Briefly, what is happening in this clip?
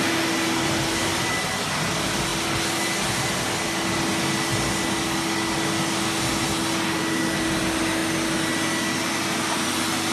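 Zelmer Wodnik 5 Profi System (model 619.5.B51E) washing vacuum cleaner running steadily while its carpet-washing nozzle is worked over a rug. It makes an even rushing hum with a steady low tone and a faint high whistle.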